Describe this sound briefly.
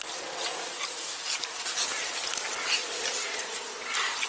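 Close crackling and rustling as a donkey's fur rubs against the camera microphone.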